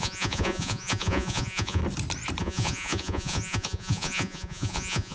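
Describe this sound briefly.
Hand pump of a cooling-system pressure tester being worked over and over on a coolant expansion tank, a steady run of sharp clicking strokes. It is pressurizing the engine's cooling system toward 1.5 bar to find a coolant leak.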